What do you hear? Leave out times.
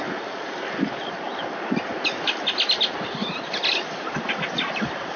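Small birds chirping.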